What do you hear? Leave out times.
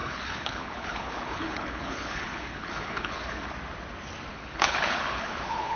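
Hockey game play: sticks striking the puck and pucks and players hitting the boards in sharp cracks and thuds scattered through.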